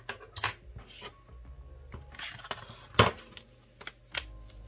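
A steel ruler being lifted and set down on a cutting mat, giving a few light metallic clacks, the loudest about three seconds in. Stiff card paper rustles as it is picked up and folded.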